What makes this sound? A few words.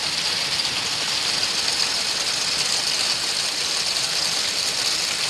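hail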